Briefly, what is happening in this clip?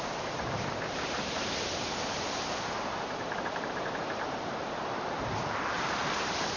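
Storm at sea around a ship: a steady roar of wind and churning water.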